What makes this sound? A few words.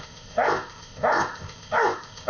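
dog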